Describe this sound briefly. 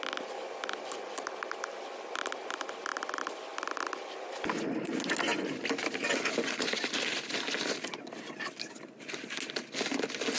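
Stylus tip tapping and clicking on an iPad's glass screen during handwriting, over a faint steady hum.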